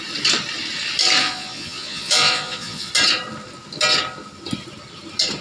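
A metal cooking utensil stirring long beans in a metal wok, knocking against the pan about once a second, each clank ringing briefly.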